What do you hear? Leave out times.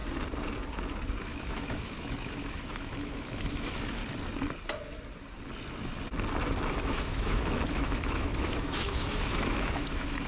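2021 Santa Cruz 5010 mountain bike being ridden down a dirt trail: tyres rolling over the ground, with rattles and knocks from the bike and a heavy low rumble of wind on the microphone.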